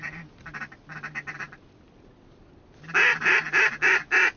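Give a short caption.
Goose honking and duck quacking in rapid runs of calls, coming in bursts with short breaks.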